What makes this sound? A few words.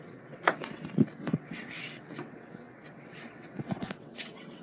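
insect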